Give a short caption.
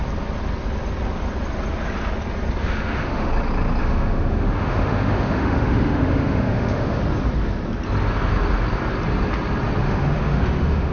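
City road traffic: vehicles passing on the street.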